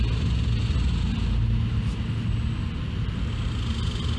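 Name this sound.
RC car motor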